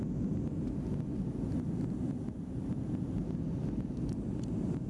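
Steady, low cabin noise of a jet airliner in flight, engine and airflow noise heard from a window seat, with a couple of faint ticks near the end.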